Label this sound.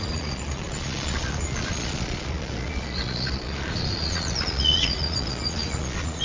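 songbird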